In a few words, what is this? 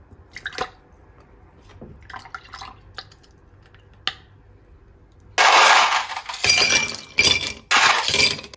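ice in glass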